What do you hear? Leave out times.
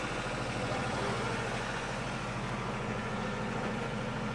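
RK compact tractor's diesel engine running steadily as its front-loader grapple picks up and carries a saw log.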